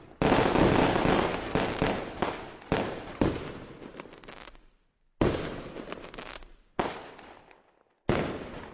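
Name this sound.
fireworks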